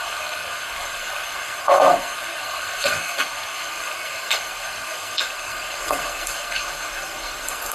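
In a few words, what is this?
kitchen water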